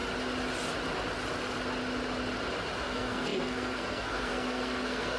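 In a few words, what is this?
hum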